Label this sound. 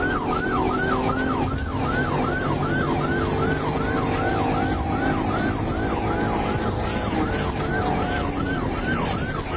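police siren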